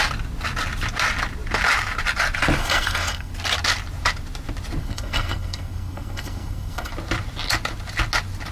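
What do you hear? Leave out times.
A plastic-and-card retail pack of blade fuses being opened by hand: crinkling and tearing plastic with scattered sharp clicks.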